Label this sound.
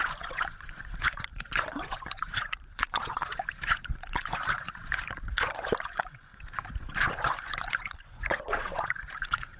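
water splashing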